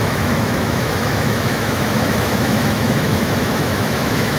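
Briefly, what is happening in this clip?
Ocean surf breaking and washing up a sandy beach, a steady rushing with little rise and fall.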